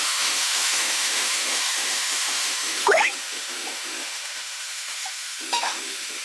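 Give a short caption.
Bean sprouts sizzling in a hot frying pan as they are stirred.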